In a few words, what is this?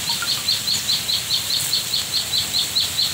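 chirping call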